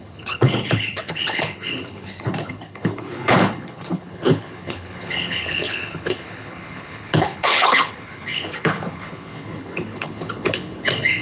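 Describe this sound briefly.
Bench drill press running with its bit boring into a wooden table leg.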